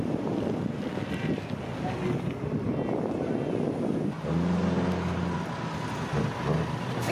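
A motor vehicle's engine running, with a steady low drone for a second or so in the middle, over a rumble of outdoor background noise and wind on the microphone.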